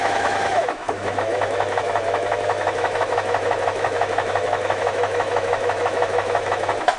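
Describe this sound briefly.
Singer FM 2250 electric sewing machine stitching one side of a buttonhole on the third step of its buttonhole dial. The motor hums under a fast, even needle ticking.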